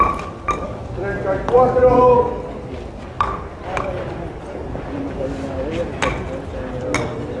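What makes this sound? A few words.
skittles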